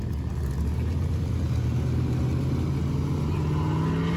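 Diesel pickup truck engine on heavy throttle, its pitch climbing steadily over the last couple of seconds as it revs up, while the truck blows black smoke from running rich under load.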